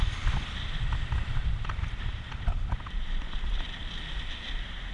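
Wind buffeting a bicycle-mounted action camera's microphone while riding, a gusty low rumble, with a few small clicks scattered through it.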